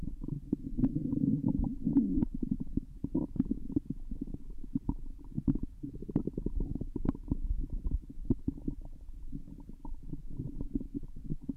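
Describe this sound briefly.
Stomach and intestines gurgling and rumbling, with an almost continuous low bubbling broken by louder surges.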